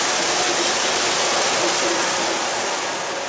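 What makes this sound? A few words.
model train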